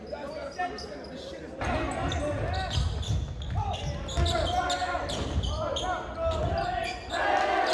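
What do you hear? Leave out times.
A basketball bouncing on a hardwood gym floor, with voices over it.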